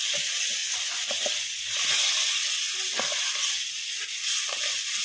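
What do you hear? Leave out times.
Hilsa fish head sizzling steadily as it fries in hot oil in a kadai, with a metal spatula scraping and knocking against the pan as it breaks the head apart.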